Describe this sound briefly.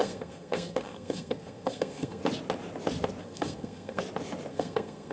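Phillips screwdriver turned by hand, driving a screw into a plastic grille and bumper cover.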